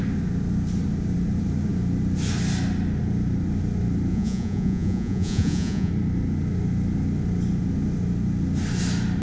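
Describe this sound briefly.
Carter Day fractionating aspirator, an electric impeller-type grain aspirator, running: a steady loud hum of its motor-driven impeller and air flow.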